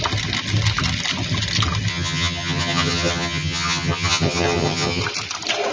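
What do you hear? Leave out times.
Pot of ginataang bilo-bilo, a coconut-milk soup with rice balls, simmering on the stove: a steady bubbling hiss with many small pops, over a low hum.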